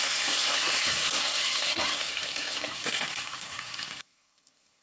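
Potatoes and pointed gourd sizzling as they fry in hot oil in a metal kadhai, with a slotted spatula scraping and knocking against the pan a few times. The sound cuts off abruptly about four seconds in.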